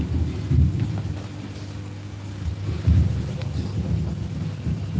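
Low rumbling and bumping handling noise on a microphone, with sharper thuds about half a second in and again about two and a half seconds in.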